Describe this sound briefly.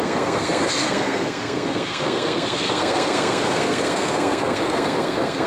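Steady rush of wind and road noise on the microphone of a phone riding along on a moving motorcycle, with the hum of motorcycle engines mixed in.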